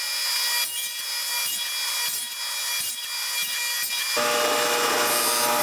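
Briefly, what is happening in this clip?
Table saw running as its blade cuts a 1/8-inch PVC plastic square pivoted on a crosscut sled, with repeated short cuts as the corners are trimmed off in passes.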